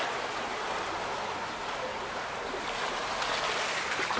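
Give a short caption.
Floodwater flowing and lapping through a flooded street: a steady rushing wash of water.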